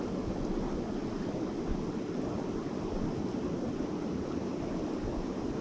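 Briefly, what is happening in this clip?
Rushing mountain river.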